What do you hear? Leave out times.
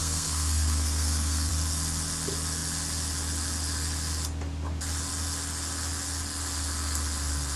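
Self-timer of a Kodak Retina IIIc's Synchro-Compur leaf shutter running down, a steady mechanical buzz from its gear-train escapement. The newly reinstalled self-timer is working properly.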